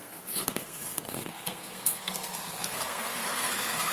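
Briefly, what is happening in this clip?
A model class 56 diesel locomotive running along the layout track, its small electric motor and wheels whirring and getting louder as it comes closer.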